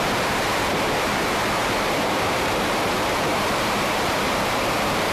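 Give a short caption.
Loud wind rushing over the camera microphone of a motorcycle riding at speed, with the Honda CBR250R's single-cylinder engine running at a steady pitch underneath.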